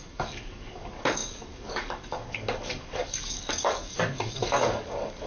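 Eating sounds: fingers working rice and stew on china plates, with scattered clicks and light clinks, and chewing and lip smacks.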